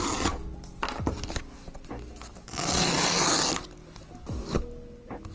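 Paper tear-strip seals ripped off a new iPad's cardboard box right at the microphone: two tearing rips, each about a second long and about three seconds apart. Light taps and cardboard handling follow as the box lid is lifted.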